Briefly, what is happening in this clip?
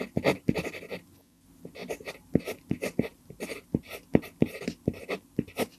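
Pentel PG5 mechanical pencil with an mpingo wood barrel writing Korean characters on lined paper: the lead scratches in many quick short strokes, with three brief pauses.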